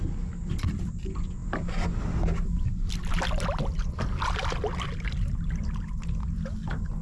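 Water splashing and trickling against the side of a boat as a flathead is held in the water by hand and released, with a steady low hum underneath.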